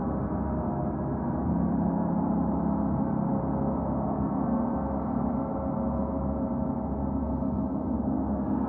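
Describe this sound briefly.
Gongs ringing in a continuous layered wash of many overlapping, shimmering tones.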